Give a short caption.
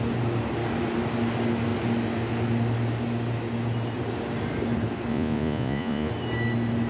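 Electric commuter train running along a station platform: a steady low electrical hum over the rolling rumble of the cars.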